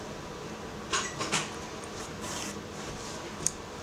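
Hand-sewing a cotton side cord onto a wool rug: the needle and thread are pulled through the wool, making a few short scratchy rasps, two of them a second or so in and a sharp tick near the end, over a steady room hum.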